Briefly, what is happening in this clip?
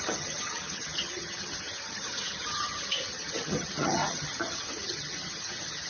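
Akara (bean-paste fritters) deep-frying in hot oil: a steady sizzle with small crackles and pops throughout.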